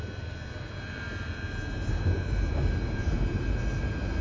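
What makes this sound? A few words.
subway train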